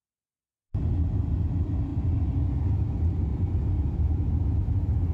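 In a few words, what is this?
car interior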